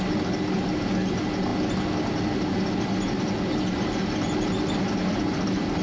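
Cabin noise of a Boeing 767-300 taxiing, heard inside the passenger cabin: the steady drone of its twin jet engines and airflow, with a constant low hum.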